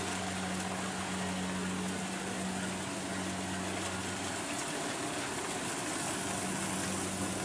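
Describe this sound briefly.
Diesel engines of rice harvesting machinery, a Kubota DC70 combine harvester and a tracked grain cart, running steadily with an even, unchanging hum.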